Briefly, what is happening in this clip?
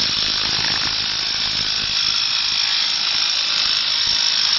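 Hilti electric concrete breaker hammering steadily, its chisel chipping up a concrete floor.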